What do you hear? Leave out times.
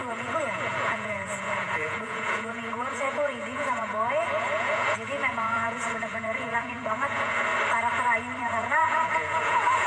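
Speech: a woman talking into a handheld microphone through a PA, heard as a phone-recorded live stream with other voices underneath.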